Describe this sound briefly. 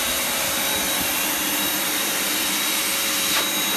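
Vacuum cleaner running steadily, its hose nozzle sucking sawdust off a tile floor: a loud rush of air with a steady high whine.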